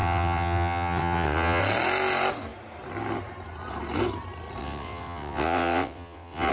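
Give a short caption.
Krazy Train monster truck's engine revving hard, its pitch climbing.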